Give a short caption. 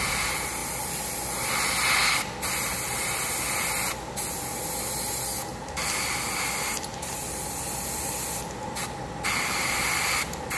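Airbrush spraying black surfacer into a plastic model hull.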